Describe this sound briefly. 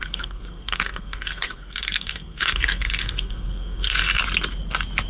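Plastic food sachets crinkling and being torn open.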